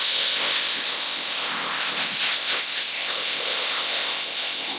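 Steam car-wash machine's hand nozzle blowing a steady, loud hiss of steam while it is worked over a car's plastic interior door panel to lift the dirt.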